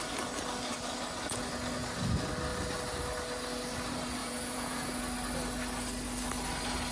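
A machine running with a steady hum. A single dull thump comes about two seconds in.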